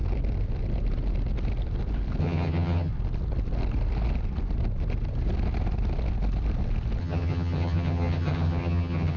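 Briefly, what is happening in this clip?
Steady wind rumble and buffeting on a moving GoPro's microphone.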